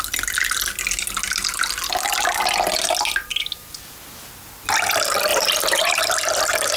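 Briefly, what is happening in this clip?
Eggs cracked on the rim of a glass mixing bowl.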